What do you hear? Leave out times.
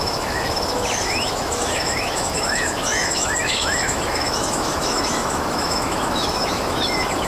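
Outdoor ambience: a steady rumble of noise with small birds chirping and trilling on and off throughout, over a faint steady high-pitched whine.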